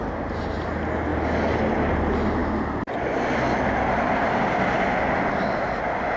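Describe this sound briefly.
A car driving past on a town street.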